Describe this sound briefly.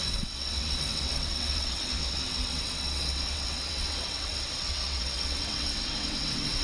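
Hexacopter in flight: six brushless motors (2830-size, 1000 kV) spinning three-blade 8×4.5 propellers, a steady whirring drone whose tone steps up and down in pitch as the motor speeds change.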